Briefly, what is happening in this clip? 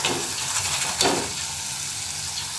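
Nimki pastries deep-frying in hot oil: a steady sizzle with small pops, and a wire skimmer clicking against the metal pot as the pieces are stirred and lifted out.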